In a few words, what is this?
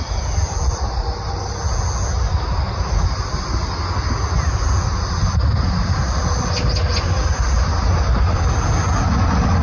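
insects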